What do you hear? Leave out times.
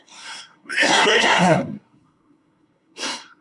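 A man coughing.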